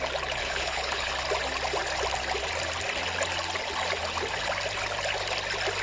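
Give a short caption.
Steady running water, like a trickling stream, with no breaks. Beneath it a faint low hum shifts in pitch now and then.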